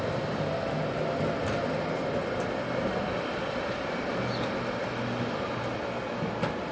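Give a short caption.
A tram passing close by.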